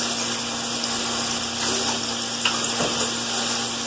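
Food sizzling faintly and steadily in a skillet on an electric stove, with a couple of light ticks of a metal spoon against the pan about two and a half and three seconds in.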